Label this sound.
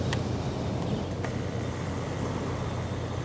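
background noise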